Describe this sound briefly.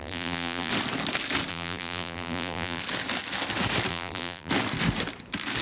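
Clear plastic bags crinkling steadily as hands rummage through a box of bagged clothes and shoes.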